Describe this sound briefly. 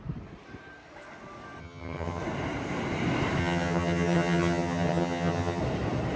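Hanshin Railway electric train passing through the station at speed without stopping.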